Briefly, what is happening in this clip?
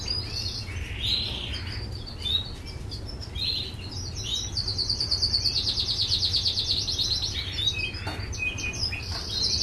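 Canaries singing: many overlapping chirps and warbles.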